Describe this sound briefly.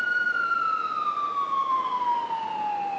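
Ambulance siren wailing.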